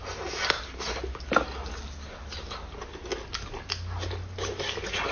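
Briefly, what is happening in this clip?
Close-up biting and wet chewing of braised pork on the bone, full of irregular short clicks.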